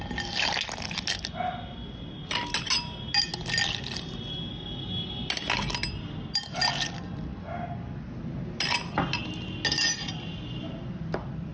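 Ice cubes dropped one at a time into a stemmed drinking glass. Each one clinks against the glass, which rings briefly. There are about seven drops.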